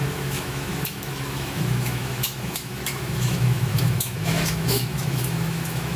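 People eating with their hands and chewing, with many short wet clicks and smacks, over a steady low hum that shifts pitch a few times.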